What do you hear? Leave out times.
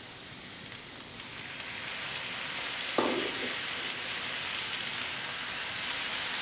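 Sliced onion, grated carrot and chopped vegetables sizzling in a nonstick frying pan as they are stirred with a spatula.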